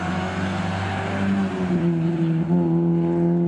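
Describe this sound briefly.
Opel Adam rally car's engine revving hard, its pitch climbing through the gears and dropping on lift-off and downshifts again and again.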